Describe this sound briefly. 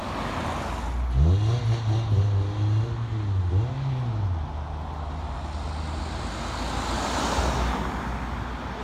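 Several cars accelerating hard away past the listener one after another, engines revving up through the gears: the engine note climbs, drops back at each gear change and climbs again.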